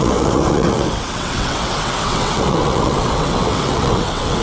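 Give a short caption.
Self-serve car wash pressure wand spraying water onto a pickup truck's bodywork: a steady loud hiss of spray with a low pump hum underneath.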